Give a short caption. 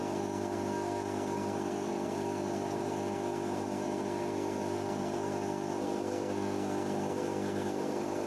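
Hoover Optima OPH714D washing machine's drum motor tumbling the wet load at low speed while it tries to balance it before the 1400 rpm final spin.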